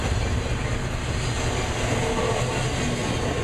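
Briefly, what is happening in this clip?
Intermodal freight cars carrying trailers and containers rolling past: a steady rumble of steel wheels on rail with rapid clicking, and a few brief high-pitched wheel squeals now and then.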